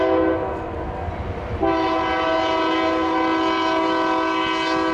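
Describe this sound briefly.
Freight train's air horn sounding two long blasts.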